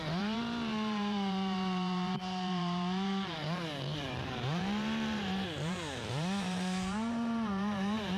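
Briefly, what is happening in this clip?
Chainsaw engine revving up and down repeatedly while cutting.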